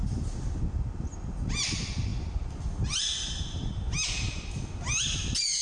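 Blue Indian ringneck parakeet squawking: four short, sharp calls that rise in pitch, about a second apart from about two seconds in, then a longer, louder call near the end.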